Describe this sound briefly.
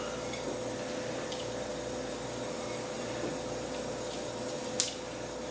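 Steady room hum with faint hand-handling sounds as dried herbs are pinched and rubbed onto a raw chicken on an aluminium sheet tray.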